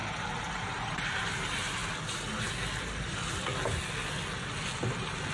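Red chili sambal sizzling and frying in a nonstick wok while a wooden spatula stirs it, with a few light knocks of the spatula against the pan in the second half.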